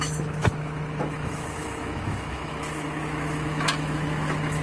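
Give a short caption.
Jerr-Dan flatbed tow truck running steadily while its winch hauls a Pajero up the tilted steel bed.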